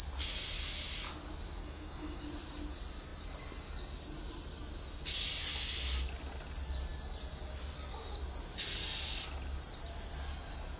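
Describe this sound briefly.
Steady high-pitched insect drone that holds unbroken throughout.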